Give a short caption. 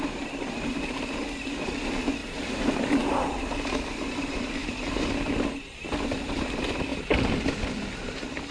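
Mountain bike rolling down a leaf-covered dirt trail: tyres running through dry leaves, wind on the camera, and the bike knocking and rattling over bumps. A steady buzzing hum runs under it, typical of an Industry Nine rear hub freewheeling while the rider coasts.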